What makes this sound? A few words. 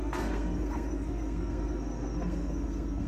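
car exhaust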